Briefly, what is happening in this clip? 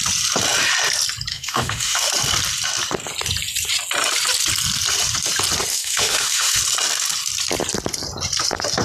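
Water splashing and dripping as a wet fishing net is hauled by hand over a boat's side, a continuous splashy wash broken by many irregular sharp drips and splats.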